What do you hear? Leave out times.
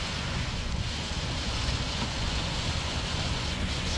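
Steady rushing of wind and rain in a thunderstorm, with wind buffeting the microphone as a deep, continuous rumble.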